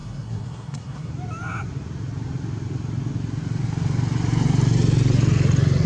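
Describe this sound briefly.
Motor vehicles passing.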